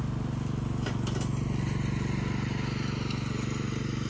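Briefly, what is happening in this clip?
Riding lawn mower's small engine running steadily while mowing overgrown grass.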